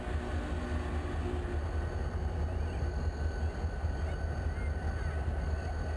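Deep, steady low rumble of a slow-moving train led by two diesel locomotives, with a steam locomotive working behind them.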